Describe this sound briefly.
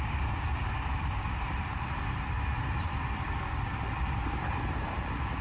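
Passenger train running: a steady low rumble that goes on without a break.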